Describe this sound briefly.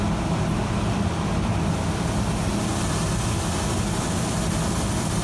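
A steady low mechanical hum.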